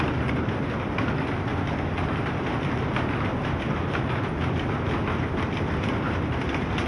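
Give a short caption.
Rows of powerlooms running together while weaving saree fabric, making a loud, steady, rapid mechanical clatter.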